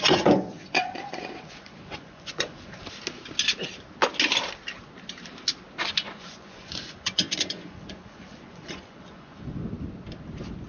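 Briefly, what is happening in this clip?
Pliers clicking and scraping on a stuck ABS sensor and the steel brake backplate of a Ford Fiesta's rear hub as the sensor is wiggled to work it loose. The metallic clinks come irregularly.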